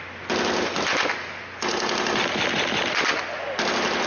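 Bursts of automatic machine-gun fire in a firefight: three long bursts, back to back, starting about half a second in.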